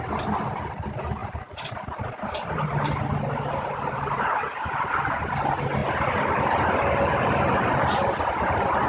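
A few sharp metallic clicks as the wire cage trap is handled and its door worked, over a steady rumble and hiss that slowly grows louder.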